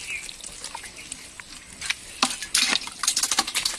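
A metal bowl scooping and splashing thin mud and water, with wet slaps and drips, the strokes coming thickest from about two seconds in.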